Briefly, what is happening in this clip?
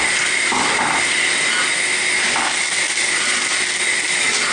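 Spoons stirring and scraping buttery digestive-biscuit crumbs and golden syrup in a metal saucepan, with irregular knocks and scrapes against the pan. Under it, a faint steady sizzle from the pan on the heat.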